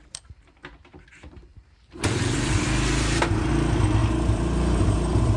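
Suzuki QuadSport 230 ATV's single-cylinder four-stroke engine starting abruptly about two seconds in and then idling steadily. It starts with the kill-switch lanyard clip back in place, which shows the kill circuit is open again. Before it starts, a few faint clicks come from handling the switch.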